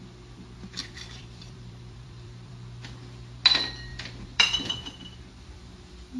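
Kitchenware being handled: a few light clinks, then two sharp clinks of metal or glass about a second apart, each ringing briefly, over a steady low hum.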